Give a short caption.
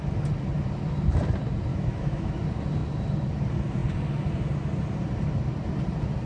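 Steady low rumble inside the cabin of an Airbus A321-200 taxiing: the jet engines at idle and the rolling aircraft heard through the fuselage.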